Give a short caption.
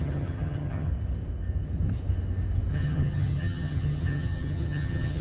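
Train rolling past with a steady low rumble, its steel wheels squealing against the rail in thin high tones.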